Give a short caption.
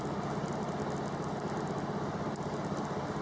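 Running noise inside a moving train carriage: a steady hum and rumble from the engine and wheels on the rails.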